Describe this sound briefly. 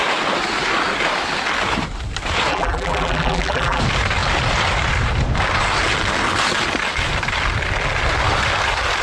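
Skis running and scraping over hard-packed groomed snow, mixed with wind rushing over the microphone.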